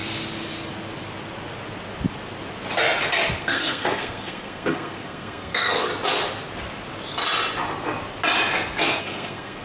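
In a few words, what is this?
spice box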